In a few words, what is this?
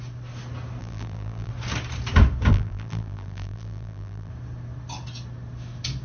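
room tone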